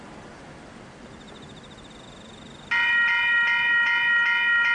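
Level crossing warning bell starting up about three seconds in and ringing on with rapid, even strokes, about three a second: the crossing has been activated for an approaching train. Before it, only quiet outdoor background.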